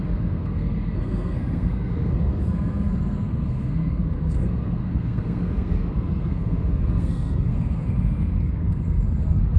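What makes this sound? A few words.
car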